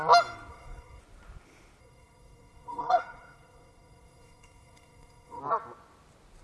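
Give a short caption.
Canada geese honking.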